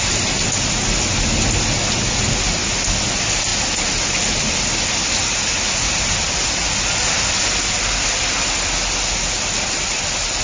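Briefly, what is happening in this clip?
Steady rain with scattered sharp drop ticks.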